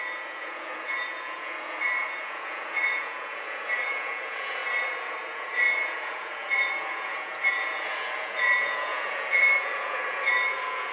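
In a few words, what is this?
model train sound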